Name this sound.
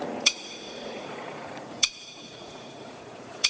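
chime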